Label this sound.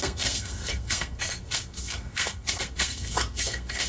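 playing cards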